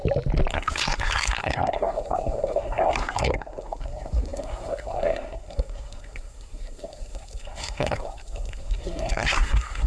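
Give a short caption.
Muffled underwater gurgling and bubbling around a diving camera's housing, broken by frequent irregular knocks as the housing bumps against a diver's clothing and gear.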